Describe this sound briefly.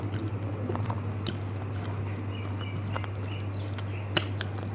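Close-up chewing and mouth sounds of a person eating rice and fish curry by the mouthful, with many short sharp smacks and clicks scattered throughout. A steady low hum runs underneath.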